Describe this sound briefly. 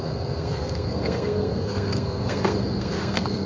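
Crickets chirping in a steady, continuous high-pitched chorus, with a few faint knocks scattered through it.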